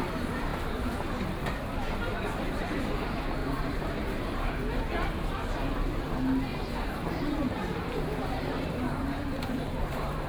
Laoximen Station, Shanghai - walk in the Station
Walking in the subway station, Binaural recording, Zoom H6+ Soundman OKM II